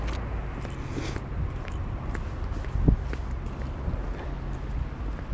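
Footsteps on a frost-covered path, heard as irregular short ticks with one louder thump a little before three seconds in, over a steady low rumble of wind on the microphone.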